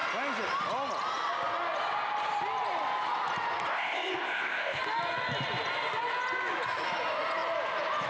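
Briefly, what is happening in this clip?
Basketball dribbled on a hardwood gym court, with players and spectators shouting in a steady din of gym noise.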